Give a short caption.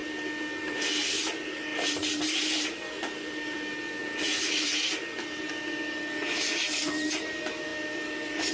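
Rainbow vacuum cleaner running steadily.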